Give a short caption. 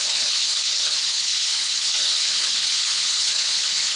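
Chopped tomatoes and onions sizzling in a frying pan, a steady hiss, while a spatula stirs them, scraping and knocking against the pan now and then.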